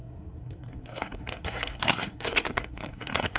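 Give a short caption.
Plastic packet crinkling and crackling as it is handled and opened, in quick irregular bursts.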